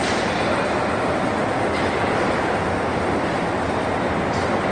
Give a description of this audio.
Pedestrian / cycle tunnel under the Schelde in Antwerp. Bicycles, footsteps and the rumble from the escalators at either end. Sony MS mic + DAT recorder